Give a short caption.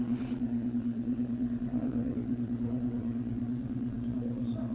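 A steady low hum with a few pitched lines in it and a fine even flutter underneath.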